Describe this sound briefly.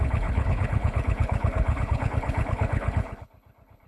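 A vehicle engine idling with a fast, even pulse.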